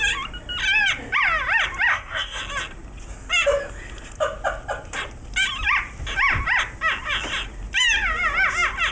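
Newborn whippet puppies squealing and whimpering: short, high cries that rise and fall in pitch, coming in quick runs with brief pauses between.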